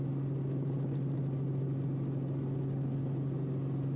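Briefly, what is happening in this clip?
Helicopter in steady flight heard from inside the cabin: a loud, constant drone with a strong low hum that does not change.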